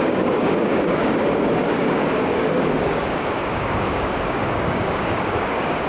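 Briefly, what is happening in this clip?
Rhaetian Railway passenger train rolling away over a stone viaduct.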